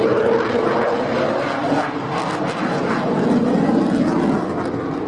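Loud jet noise from a canard-delta fighter jet banking hard overhead, with a crackle running through the middle.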